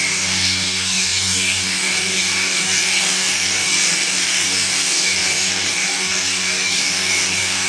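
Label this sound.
power tool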